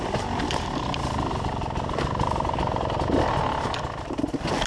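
Enduro dirt bike engine running steadily on a rocky descent, with sharp knocks and clatter as the bike hits rocks and goes down on its side, the loudest knock near the end.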